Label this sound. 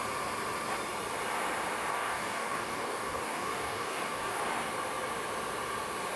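hair dryer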